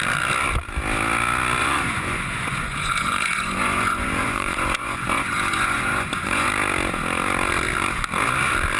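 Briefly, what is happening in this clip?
Sport quad's engine running hard under throttle on a dirt motocross track, rising and falling as the rider works the throttle, heard through a camera mounted on the machine along with wind rush.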